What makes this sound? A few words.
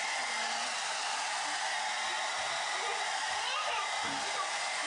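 hair dryer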